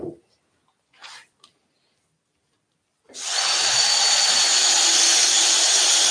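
Cordless drill-driver driving a screw into the wooden chair frame: after a short knock at the start, the motor starts about three seconds in and runs steadily at an even pitch, with the drill's clutch set so it stops the screw cleanly.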